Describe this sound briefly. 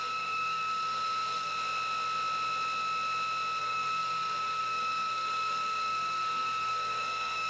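ReGenX prototype electric motor-generator running in motor mode at a steady speed of about 5,700 RPM with no load, giving a steady high-pitched whine with overtones that does not change in pitch or level.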